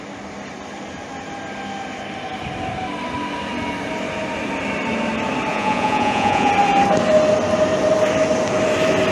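A train approaching and growing steadily louder, with a whine that slides down in pitch and then holds steady at a lower pitch near the end.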